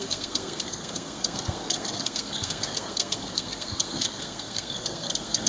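Many hummingbirds at busy feeders, making a dense, irregular, high-pitched ticking and chittering.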